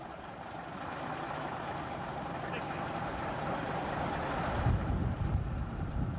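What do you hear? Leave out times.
Heavy diesel bus engines running.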